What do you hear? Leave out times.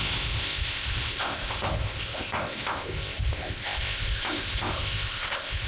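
Chuck roast steaks sizzling on the grates of a hot Kenmore gas grill, with scattered clicks of metal tongs as the steaks are turned.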